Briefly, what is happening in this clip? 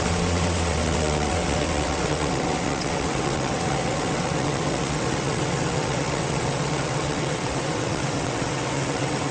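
Chevy Silverado 2500HD pickup engine starting and settling into a steady idle, running on a newly replaced in-tank fuel pump.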